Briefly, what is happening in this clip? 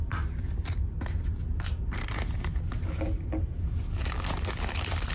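Close-up plastic handling.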